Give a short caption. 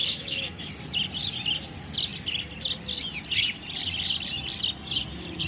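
Caged zebra finches chirping: many short, high calls overlapping.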